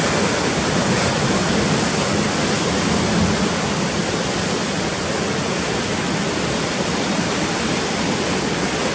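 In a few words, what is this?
ocean surf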